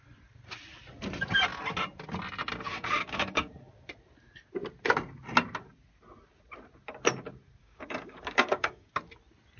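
Irregular clicks, knocks and rustling of someone climbing onto a tractor's seat past its sheet-metal fender. No steady engine note is heard.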